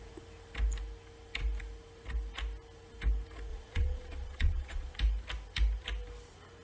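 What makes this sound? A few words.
computer keyboard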